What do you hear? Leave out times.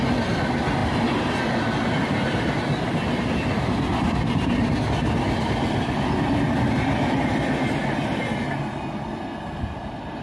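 Express train of LHB coaches behind an electric locomotive passing at speed close by, a steady loud rush of wheels on rails and rolling coaches.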